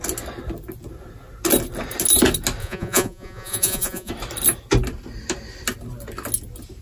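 A bunch of keys jangling and clicking as a key is worked into the side-slot ignition switch of a New Holland 675E backhoe. There are several sharp clicks at uneven intervals.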